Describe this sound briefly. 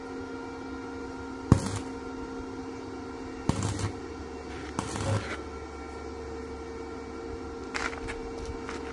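Stick (arc) welder tack-welding a steel square-tube gate frame.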